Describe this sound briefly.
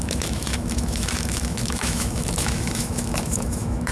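Hands crushing and crumbling reformed chalk blocks into powder: a continuous gritty crumbling with scattered sharp snaps as chunks break, over a steady low hum.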